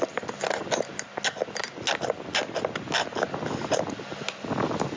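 Mayonnaise being scraped out of a jar onto shredded cabbage in a glass bowl: a quick run of sharp clicks and scrapes for about four seconds, then quieter.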